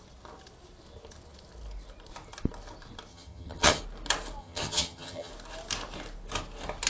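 Sharp plastic clicks and knocks from about halfway through as the end cover of a Miele washing machine's drive motor is worked and pulled straight off, with a faint single tick before.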